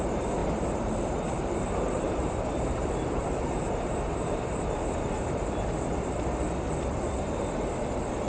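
Steady night ambience: an even low rumble and hiss, with a thin, high chirring of insects above it.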